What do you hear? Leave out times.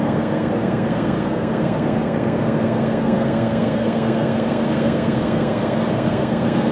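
PDQ LaserWash 4000 touchless car wash spraying pre-soak over the car, heard from inside the car as a steady hiss of spray with an even machine hum beneath it.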